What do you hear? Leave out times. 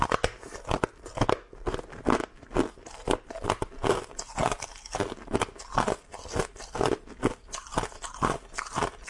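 Hard clear ice being bitten and chewed close to a lapel microphone.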